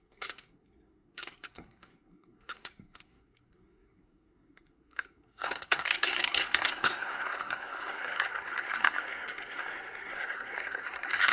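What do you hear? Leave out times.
Glass marbles rolling and clattering through a clear plastic marble run.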